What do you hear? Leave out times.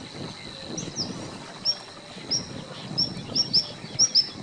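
Male bluethroat singing: two long phrases of quick, repeated high notes.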